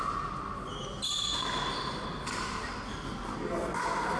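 Sharp knocks of pickleball play, a ball popping off paddles and bouncing on the court, three or four in all, echoing in a large hall; the loudest comes about four seconds in.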